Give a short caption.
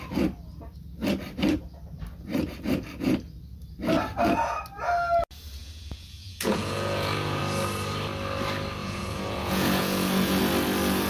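Hand file rasping across a metal ring in quick strokes, in short runs of two or three. After a cut, an electric bench polishing motor runs steadily, spinning a polishing wheel.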